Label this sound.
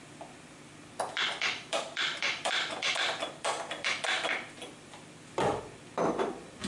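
soap dispenser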